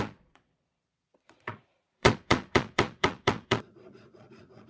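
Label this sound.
file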